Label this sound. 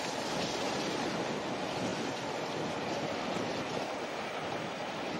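steam train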